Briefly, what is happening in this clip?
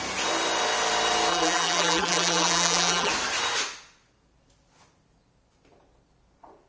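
Cordless drill boring a recess into a wooden butcher-block countertop. There are two long runs.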